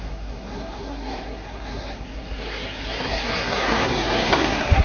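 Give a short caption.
Radio-controlled off-road cars driving on a dirt track.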